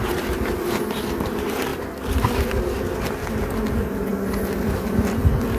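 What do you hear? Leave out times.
Honeybees buzzing steadily from an opened hive, a low even hum with a few faint clicks over it.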